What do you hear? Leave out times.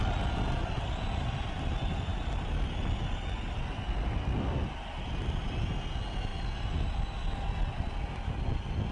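Mountain bike descending a dirt and rock trail at speed: loud wind buffeting on the helmet-camera microphone and tyres rattling over the ground.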